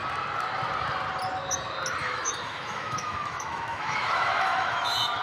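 Echoing din of a large indoor volleyball tournament hall: many overlapping voices of players and spectators, with scattered ball thuds and short high squeaks from play on the surrounding courts, growing louder about four seconds in.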